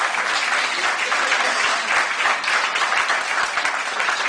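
Audience applauding: many hands clapping steadily in a dense patter.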